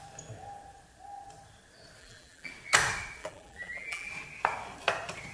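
Small metal clicks and a ping from the parts of a rusty antique child's sewing machine being taken apart by hand, the sharpest click about two and a half seconds in and a few smaller ones after it. Faint repeated bird calls sound underneath.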